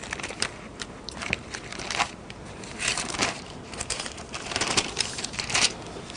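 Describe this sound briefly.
Thin Bible pages being leafed through and turned, a string of soft papery rustles and crinkles.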